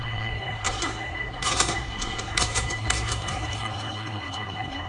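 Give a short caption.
Dutch level-crossing warning bell ringing steadily over a low rumble.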